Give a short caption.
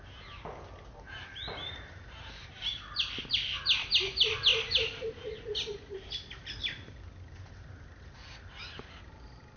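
Rufous treepie calling: scattered short calls.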